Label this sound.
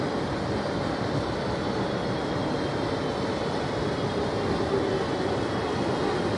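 tram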